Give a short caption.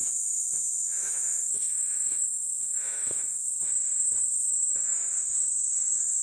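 A steady high-pitched insect drone, with a person's footsteps walking along a path underneath it.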